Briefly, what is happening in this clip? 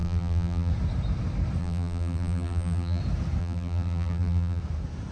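Narrowboat's diesel engine idling with a steady, even beat.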